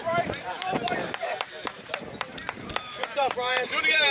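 Sharp, evenly spaced clicks, about four a second, under faint voices.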